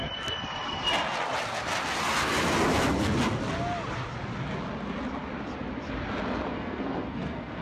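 F/A-18 Hornet jet fighter flying low overhead: its jet noise swells about half a second in, peaks around two and a half seconds in, then fades to a fading rumble as it moves away.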